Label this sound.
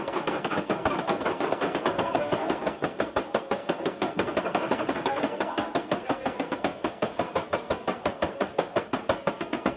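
dent repair hammer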